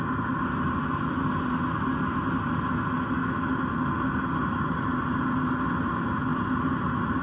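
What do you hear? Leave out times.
Salvaged Eberspächer D1LC diesel air heater running steadily on a bench test: a constant fan hum with a few held tones over a rushing of air, the sign of the heater working and blowing hot air.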